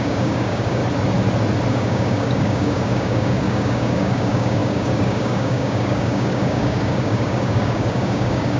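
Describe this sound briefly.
A steady low hum with a hiss over it, unchanging throughout.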